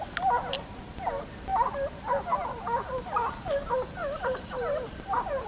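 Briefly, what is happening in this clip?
A pack of hunting hounds baying on a boar drive.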